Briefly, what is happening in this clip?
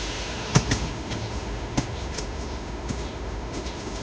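Irregular chopping blows of a hand tool cutting into exposed tree roots and packed earth: about a dozen sharp knocks at uneven intervals.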